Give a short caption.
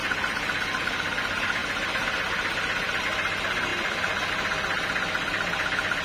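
Band sawmill machinery running steadily.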